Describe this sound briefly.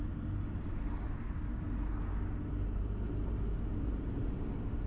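Steady low rumble of engine and tyre noise heard inside the cab of a vehicle driving along a paved road.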